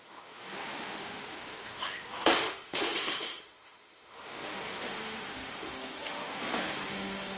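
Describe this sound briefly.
Air rowing machine's fan flywheel whooshing in surges, swelling with each drive stroke and fading on the recovery.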